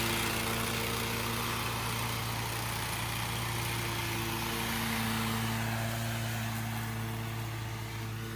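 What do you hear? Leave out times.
Engine of a stand-on commercial lawn mower running steadily at mowing speed.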